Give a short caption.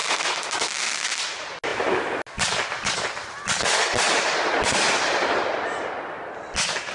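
Aerial fireworks going off in a rapid barrage of sharp bangs, one after another.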